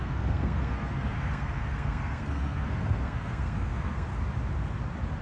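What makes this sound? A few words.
ambient noise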